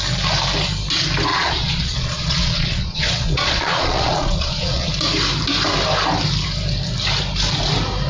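Noodles in a thick creamy sauce being stirred and tossed in a metal pot, a wet slopping noise, with a click or knock of the utensils against the pot every second or so.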